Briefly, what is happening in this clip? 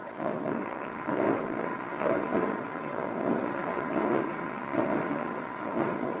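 Belt-driven heavy facing milling machine running.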